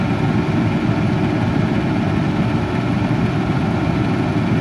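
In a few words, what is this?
hum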